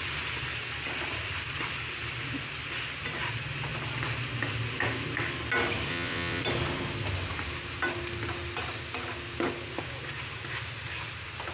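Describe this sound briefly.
Diced carrots and onion sizzling steadily in hot oil in a wok-style pan as they are sautéed, with a spatula scraping and tapping against the metal pan now and then.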